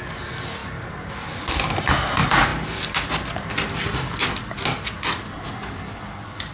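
Light clicks and knocks of a Lenovo Tab A8 tablet's plastic frame being handled on a table, the loudest knock about two and a half seconds in, as fingers press around the edges of the newly fitted screen.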